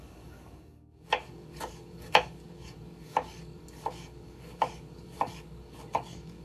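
Kitchen knife chopping a tomato on a plastic cutting board: eight sharp knocks, roughly two every second and a half, starting about a second in.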